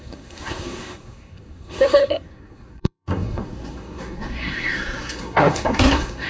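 A cat gives a short meow in three quick pulses about one and a half seconds in. Two loud knocks follow near the end.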